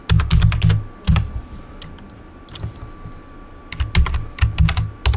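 Typing on a computer keyboard: a quick run of keystrokes, a pause of about two seconds, then another run, as a password is entered and then entered again to confirm it.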